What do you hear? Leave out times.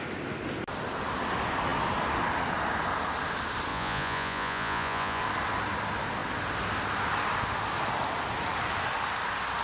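Antonov An-124's four turbofans at takeoff power, with wind buffeting the microphone.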